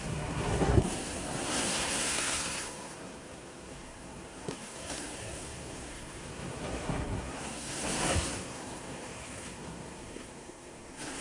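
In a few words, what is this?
sea waves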